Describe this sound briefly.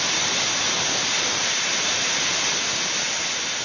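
Reading & Northern No. 425, a Baldwin Pacific steam locomotive, letting off steam in a loud hiss.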